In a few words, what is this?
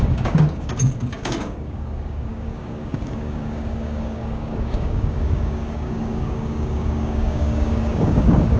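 air conditioner compressor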